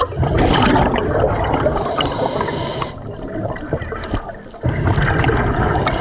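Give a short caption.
Scuba diver breathing underwater through an Atomic regulator.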